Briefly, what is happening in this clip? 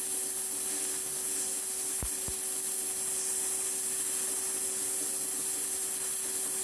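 HHO (oxyhydrogen) torch flame hissing steadily as it heats an aluminium rivet, with a steady low hum underneath.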